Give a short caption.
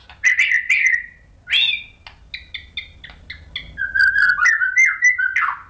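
White-rumped shama singing in full voice, running through its repertoire.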